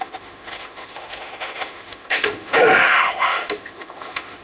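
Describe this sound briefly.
Hand ratchet clicking in short bursts on bolts at the top of the engine, with small metal clinks of tool and bolts.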